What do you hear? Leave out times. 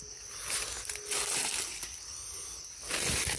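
Footsteps crunching and rustling through dry leaf litter on the forest floor, a few separate steps.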